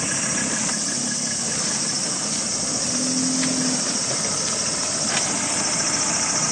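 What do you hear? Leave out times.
Toyota Land Cruiser 70's engine running steadily at low revs while the truck sits stuck in the rut.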